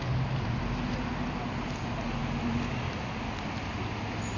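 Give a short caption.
Steady outdoor background of road traffic, with a low engine hum that waxes and wanes slightly.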